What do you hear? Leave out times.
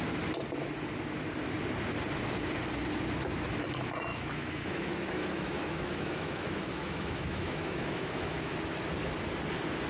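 Steady hiss of rain falling.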